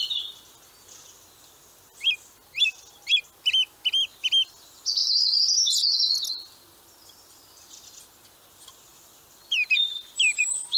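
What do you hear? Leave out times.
Songbirds calling and singing in separate phrases with short quiet gaps between them.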